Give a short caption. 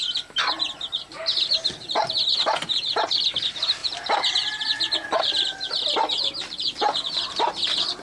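A brood of chicks peeping constantly in quick high chirps.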